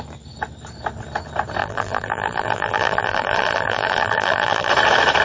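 Jensen Model 25 toy steam engine running with a rapid, even chuffing clatter. Its reversing lever is worked, and about half a second in it drops almost quiet, then picks up speed and grows steadily louder over the next few seconds until it runs steadily.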